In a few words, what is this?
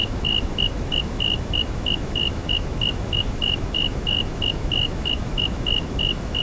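chirp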